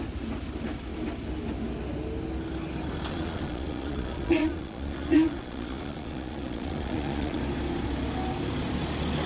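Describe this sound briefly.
Heavy truck engine running as a lorry climbs the hairpin, slowly growing louder as it comes closer.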